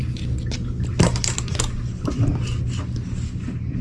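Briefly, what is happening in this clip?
Light handling noise from thick plastic sheets being lined up at a sewing machine: a few scattered clicks and rustles over a low steady hum.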